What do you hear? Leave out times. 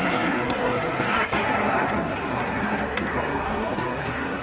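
Helicopter flying low overhead.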